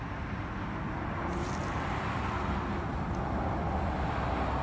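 Steady outdoor rumble of wind and road traffic, swelling a little after the middle, with a brief high swish of a spinning rod being cast about one and a half seconds in.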